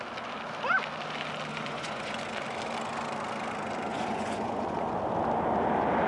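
A passing vehicle on the highway approaching, its road noise growing steadily louder. About half a second in, a short rising squeak.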